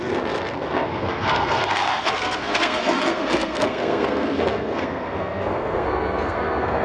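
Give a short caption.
Jet noise from T-50 Golden Eagle jets, each powered by a single F404 turbofan, flying a display pass.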